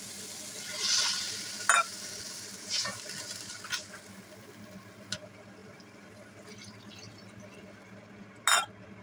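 Water poured into a hot wok of frying beef tripe, hissing as it hits the oil about half a second in, then the sizzle dies down as the pan fills. A few sharp knocks of utensils against the pan, the loudest near the end.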